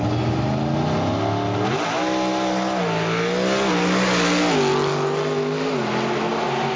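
Classic drag car's engine idling at the starting line, then launching about one and a half seconds in and accelerating hard down the strip. The revs climb and drop back several times as it shifts through the gears.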